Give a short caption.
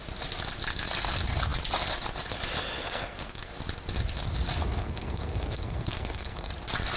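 Foil-lined wrapper of a baseball card pack being torn open and crinkled by hand, in three stretches of tearing and crinkling.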